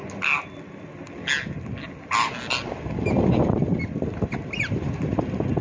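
Rose-ringed (Indian ringneck) parakeets giving short, harsh screeches, four in the first three seconds and one more near the five-second mark. A low rustling noise swells about midway.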